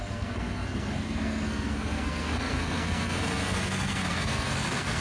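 A road vehicle driving past close by, its engine hum and tyre noise growing louder toward the end. Under the start, the last of an outdoor warning siren's falling tone fades out as it winds down.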